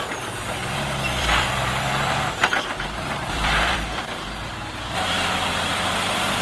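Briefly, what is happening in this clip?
Diesel engine of a loaded logging truck revving up and falling back over and over as the truck works its drive wheels through deep mud, with occasional knocks.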